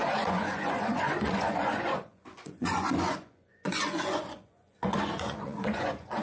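A metal ladle stirring thick puréed saag in an aluminium pot, scraping along the bottom and sides with sharp knocks of metal on metal. It stops briefly a few times partway through.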